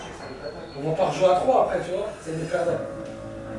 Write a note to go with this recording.
Living in a longhouse, my bother has funny neighbours. It's a motivated team of poker players. They play very often, sometimes win a lot but also sometimes loose very much ! On this quiet evening, they are discussing in their home.